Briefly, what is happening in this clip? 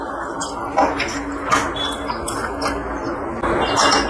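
Fingers mixing and gathering rice on a stainless steel plate, with scattered small clicks and taps against the metal.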